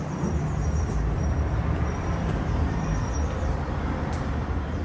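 Steady low background hum with faint high chirps over it.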